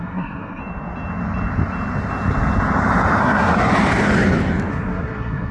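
A Toyota Tacoma pickup truck driving past close by, its tyre and engine noise swelling to a peak about three and a half seconds in and then fading, over a steady low rumble.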